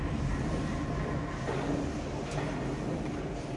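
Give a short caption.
BINBAO SCL sheet cutting machine running with a steady mechanical noise and a few faint steady tones.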